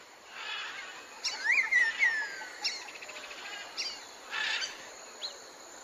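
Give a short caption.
Birds chirping and singing.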